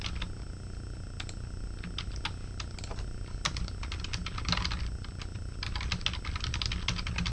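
Computer keyboard typing: scattered single keystrokes, then a fast, dense run of key clicks in the second half, over a steady low hum.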